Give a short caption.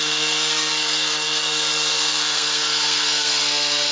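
Two-stroke gas cut-off saw revving up to full speed and cutting through a concrete curb, with water fed onto the blade.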